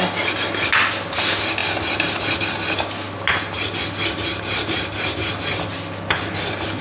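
Wooden rolling pin rolling out crumbly cheese-biscuit dough on a floured countertop: a steady rubbing, rasping sound, with three light clicks about a half, three and six seconds in.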